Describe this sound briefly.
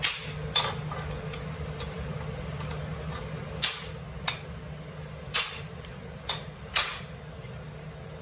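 About twenty sharp metal strikes at an irregular pace, as a new jackshaft bearing is driven down a snowmobile jackshaft with a length of copper pipe used as a driver on the bearing's inner race.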